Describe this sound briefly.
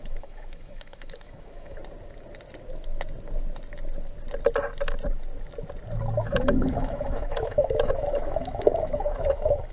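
Underwater ambience heard through a submerged camera: a muffled rush of water with a faint steady hum and scattered small clicks.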